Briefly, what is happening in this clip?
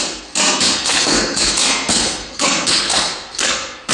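Clogging shoe taps striking a hardwood floor in fast, rhythmic runs of clicks with brief pauses: a burton (scuff, pop, step) combined with basic steps, alternating feet.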